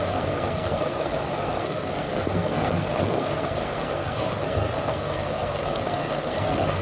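Vegetables stewing gently in a pot on low heat: a faint, steady sizzle with a few small crackles.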